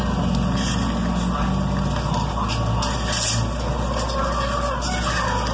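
A spatula stirring and scraping stiff buttercream frosting in a small plastic cup, with a few short scrapes, over a steady low hum. Faint short pitched calls sound in the background near the end.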